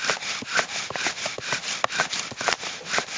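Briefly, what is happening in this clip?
Bow drill.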